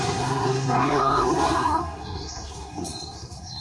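A single drawn-out call, rising and then falling in pitch and lasting about a second, followed by a few faint high chirps.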